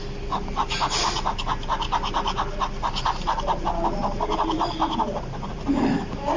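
Ballpoint pen scratching across paper in quick, even hatching strokes, several a second, as a drawing is shaded. The strokes start about half a second in and stop shortly before the end.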